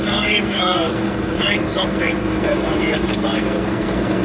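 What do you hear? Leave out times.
Shafiroff-built 598 cubic inch fuel-injected big-block Chevy V8 with a radical cam, heard from inside the car on the move and held at around 2,500 rpm, as this cam needs.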